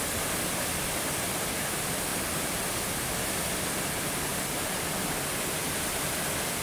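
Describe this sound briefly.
Inversnaid waterfall pouring over rock into its plunge pool: a steady, unbroken rush of falling water.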